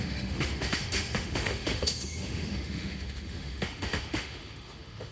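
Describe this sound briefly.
Freight train tank cars rolling past, their steel wheels clacking over the rail joints.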